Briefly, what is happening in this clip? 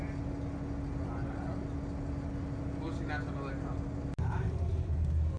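Interior noise of a moving transit vehicle: a steady hum with a low rumble and faint passenger voices.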